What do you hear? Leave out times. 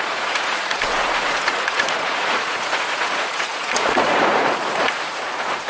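Bicycle tyres rolling fast over a loose, stony trail, a steady crunching hiss dotted with irregular clicks and small rattling knocks from stones and the bike.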